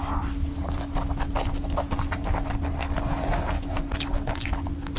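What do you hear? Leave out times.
Close-miked eating of sauce-coated fried chicken: biting, tearing and chewing, heard as many small clicks and crunches. A steady low hum runs underneath.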